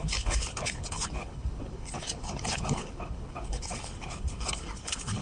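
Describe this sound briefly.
Paper and cardboard being handled and cut by hand on a work board: faint rustling, scraping and scattered small clicks.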